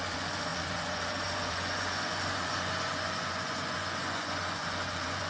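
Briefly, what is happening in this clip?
Foton dump truck's diesel engine running steadily as it drives along a slippery mud road.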